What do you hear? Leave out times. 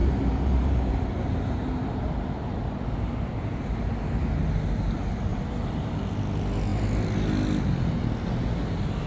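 Road traffic on a city street.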